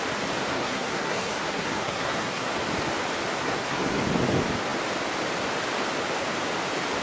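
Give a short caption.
Creek whitewater cascading steeply over bedrock ledges: a steady, even rush of falling water.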